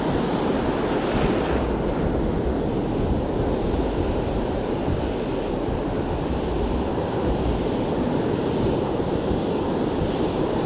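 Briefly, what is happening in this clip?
Ocean surf washing and breaking on the beach, a steady rushing noise, with wind buffeting the microphone.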